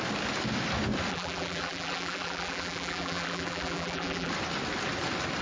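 Steady heavy rain falling on grass and ground during a summer thunderstorm, with a brief low thump about a second in.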